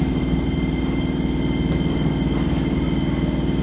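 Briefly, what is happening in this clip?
Steady low hum of a Keisei Line electric train heard from the driver's cab, even throughout.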